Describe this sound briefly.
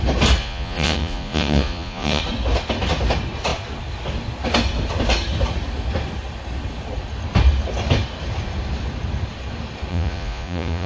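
Wheels of a moving passenger train clattering over rail joints and points, heard from beside the coach, over a steady low rumble.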